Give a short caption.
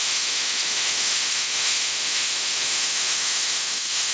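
Vegetables sizzling steadily in a hot frying pan as they are stir-fried, with a few sharp clacks of the utensil against the pan.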